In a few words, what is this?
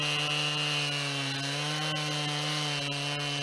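chainsaw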